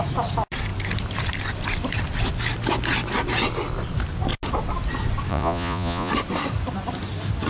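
Large kitchen knife cutting raw beef on a wooden chopping board, a run of irregular sharp knocks, with chickens clucking in the background. The sound cuts out briefly twice.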